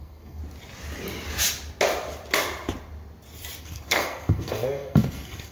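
Steel drywall taping knife scraping joint compound, a series of short scrapes a few tenths of a second each.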